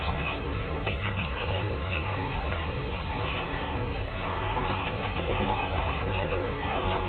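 Natal spurfowl hen and chicks calling: runs of short high peeps near the start and again at the end, with soft lower clucking calls through the middle.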